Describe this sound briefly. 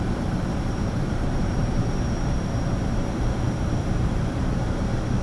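Steady cockpit noise of an ATR 72 turboprop on final approach: the deep drone of its two propeller engines with rushing air, and a thin steady high whine over it.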